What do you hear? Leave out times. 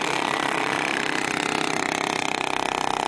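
A pack of small gas motorized-bicycle engines revving hard under racing load, a dense steady buzz.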